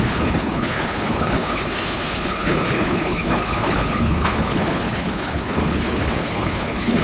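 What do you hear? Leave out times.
Heavy machinery running steadily: a rumbling, clattering noise with a high whine held at one pitch for long stretches and scattered knocks, as a mini excavator with a grab works, loading mixed waste into a sorting-line hopper.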